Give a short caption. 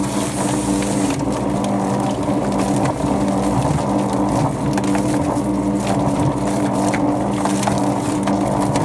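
Drum-style chicken plucker running steadily, its motor humming under the churning of a scalded chicken tumbling against the rubber plucking fingers, with a hose spraying water into the drum.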